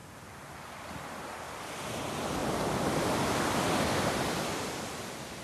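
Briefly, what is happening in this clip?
Ocean surf.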